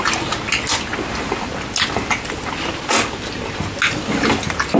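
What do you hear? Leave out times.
Close-up eating sounds.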